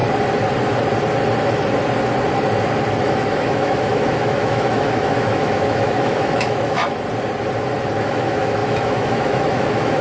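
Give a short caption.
A steady mechanical hum, like a running fan or motor, with two sharp clicks.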